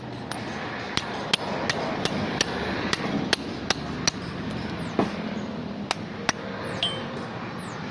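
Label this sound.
hammer and chisel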